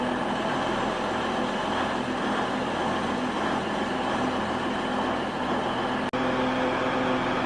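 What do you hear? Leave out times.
Diesel multiple-unit train heard from inside the carriage.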